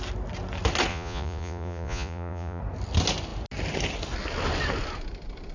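Kona Honzo hardtail mountain bike's wheels and frame hitting concrete blocks during trials hops: two sharp knocks about a second in, a louder single impact about three seconds in, and a few lighter clicks near the end, over a steady low wind rumble on the microphone.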